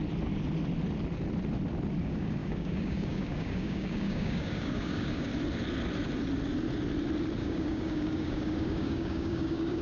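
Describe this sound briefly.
Offshore racing boat's naturally aspirated V16 engines running hard at speed, with wind and water rushing past.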